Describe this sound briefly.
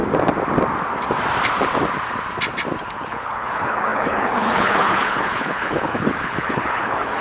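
Road traffic: vehicles passing one after another, each swelling and fading.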